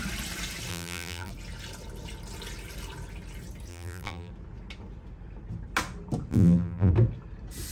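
Water poured out of a bowl of soaking beef ribs, splashing into a kitchen sink and tapering off. A few sharp clunks follow as the bowl is knocked and set down in the sink, the loudest sounds here. Near the end, tap water runs steadily into the bowl.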